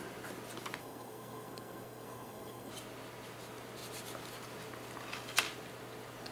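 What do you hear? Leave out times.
Sharp plastic clicks and taps from a screen-protector installation tray being handled and lifted off a phone.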